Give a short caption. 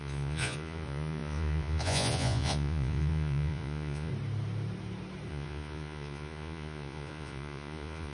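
Clear plastic wrap crinkling and crackling as it is pulled off a hard-shelled clutch bag.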